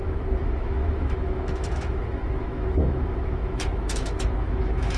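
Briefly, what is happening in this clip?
Mitsubishi Grandee elevator car travelling upward.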